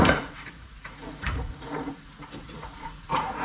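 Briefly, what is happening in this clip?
Irregular metal clunks, knocks and scrapes as the steering knuckle of a 2008 GMC Envoy is worked by hand onto the CV axle and the lower ball joint stud.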